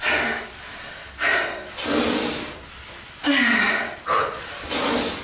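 A woman breathing hard under exertion, with forceful exhalations about once a second, a few of them half-voiced, during the final repetitions of sliding side lunges.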